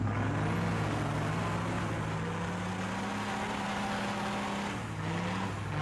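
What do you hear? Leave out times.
A 4x4 truck's engine revving hard.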